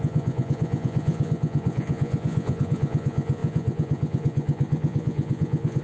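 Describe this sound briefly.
Small engine of an outrigger fishing boat running steadily, with a fast, even pulsing beat.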